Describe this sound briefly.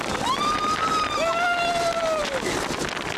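Wind buffeting the microphone and the rumble of the Goliath steel hypercoaster's train running through its course, with riders letting out long rising-and-falling yells several times.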